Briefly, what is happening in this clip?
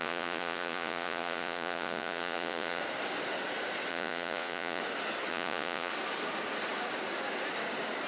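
Electric commuter train at a station platform, pulling in and standing. It makes a loud, steady rushing noise with a few faint steady tones.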